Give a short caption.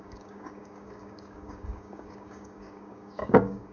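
A person chewing and biting grilled octopus tentacles, with many small wet chewing clicks and a few sharper crunchy bites.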